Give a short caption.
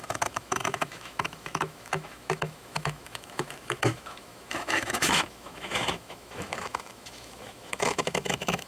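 Cardboard Funko Pop box being pulled apart by hand: a busy run of sharp crackles and clicks with several longer scrapes as glued panels are peeled from each other.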